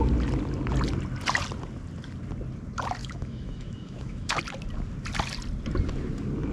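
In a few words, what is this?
water splashing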